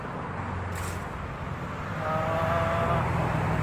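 Motor vehicle engine running on the nearby road, a steady hum that swells louder about two seconds in as it goes by.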